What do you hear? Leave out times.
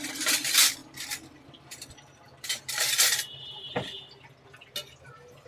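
Metal kitchen utensils clattering and clinking.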